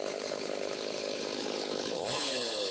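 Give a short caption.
Two-stroke chainsaw cutting into the base of a tree trunk.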